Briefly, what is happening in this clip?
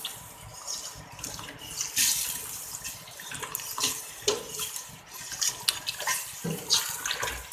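Sambal laksa broth being stirred and sloshed in a stainless steel stockpot, with irregular clinks and knocks of a utensil against the pot.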